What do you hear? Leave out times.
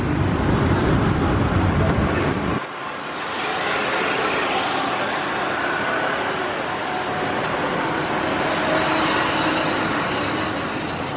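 City street traffic heard from an open electric sightseeing cart: a steady din of motorbikes, cars and buses.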